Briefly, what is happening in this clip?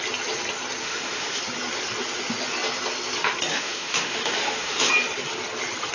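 A perforated steel slotted spoon stirring diced carrots in an aluminium kadai, clinking and scraping against the pan, over a steady sizzle of frying.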